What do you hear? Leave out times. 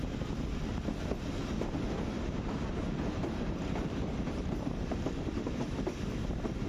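A train in motion: steady, loud running noise of the train on the rails.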